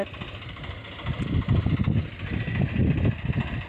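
Tractor engine running out in the field as it harvests sorghum, with low, uneven rumbling swelling up in the middle for about two seconds.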